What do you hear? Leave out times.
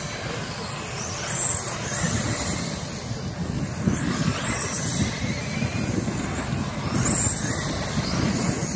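Radio-controlled sprint cars racing on a dirt oval. High motor whines rise and fall again and again as the cars pass, over a steady low rumble.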